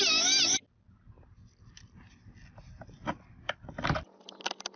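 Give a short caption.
Handheld rotary tool running at high speed, a small wheel on it grinding rust off the metal switch parts inside an angle grinder's housing.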